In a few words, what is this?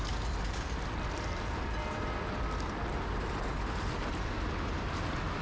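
traffic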